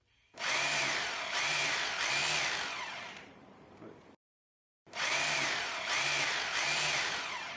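Corded electric drill boring into a wall in two runs of about three seconds each, each run surging three times, both cutting off suddenly.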